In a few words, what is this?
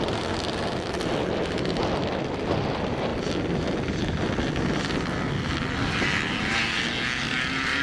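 motorcycle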